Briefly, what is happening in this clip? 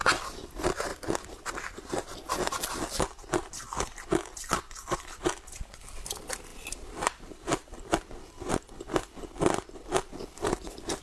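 Close-up crunching of a mouthful of shaved ice being bitten and chewed, a dense run of crisp, rapid crackles.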